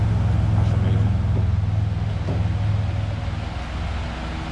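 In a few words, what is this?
road traffic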